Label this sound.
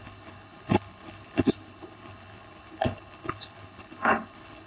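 knock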